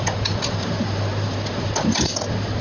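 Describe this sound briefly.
Hand tools clicking and clinking against a Hero Splendor 100 cc engine's parts in irregular taps.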